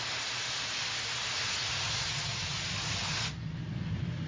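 Loud, steady hissing rush at a Hawker Hunter jet on the ground being readied for engine start. It cuts off suddenly about three and a half seconds in, leaving a low rumbling drone.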